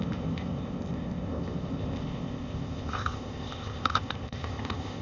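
The fishing boat's engine running with a steady low hum. A short cluster of light clicks and rattles comes about three to four seconds in.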